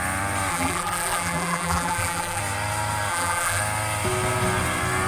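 Brush cutter engine running at high revs, its pitch wavering up and down as the throttle varies while it cuts the grass between the cassava rows.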